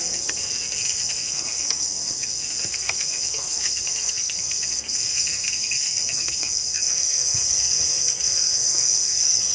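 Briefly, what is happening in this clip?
Insects calling in a dense, steady, high-pitched chorus that dips briefly a few times.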